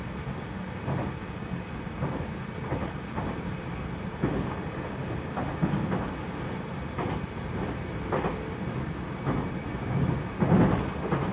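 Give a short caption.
Interior running sound of a JR Central 313-series electric train: the wheels click over rail joints and pointwork in an uneven rhythm, over a steady bed of running and air-conditioning noise.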